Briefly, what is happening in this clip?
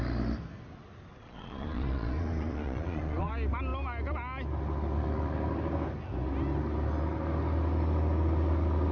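A boat's diesel engine running hard under heavy load, a deep steady drone, as the boat pushes against a fast current through a canal sluice.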